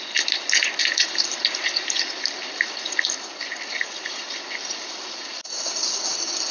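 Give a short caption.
Oil gently sizzling and crackling in a tiny ceramic dish heated by a tealight, frying dried anchovies, garlic and chili powder.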